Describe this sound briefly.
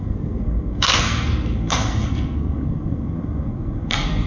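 A thin Communion wafer (the large altar host) being broken by hand over the chalice: three short, crisp snaps.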